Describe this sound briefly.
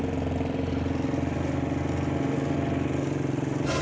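ATV (quad bike) engine running steadily as it is ridden.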